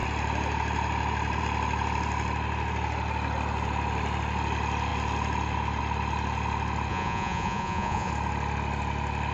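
Massey Ferguson 9500 tractor's diesel engine running steadily as it pulls a three-bottom mouldboard plough through dry soil.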